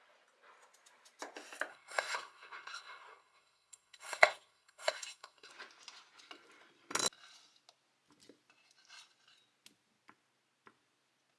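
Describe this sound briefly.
Kitchen knife chopping on a cutting board.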